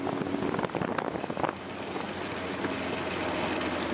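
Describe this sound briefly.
Motorcycle engine running at road speed with heavy wind noise on a bike-mounted camera; the engine note rises and falls with throttle and gear changes, with a few abrupt shifts in the sound.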